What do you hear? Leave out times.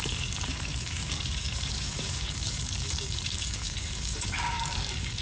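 Lamb chops sizzling and frying in a pan, a steady loud hiss.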